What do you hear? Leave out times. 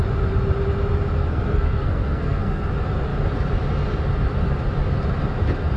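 Airbus A310 rolling down the runway after landing, heard inside the cockpit: a steady low rumble of engines and wheels.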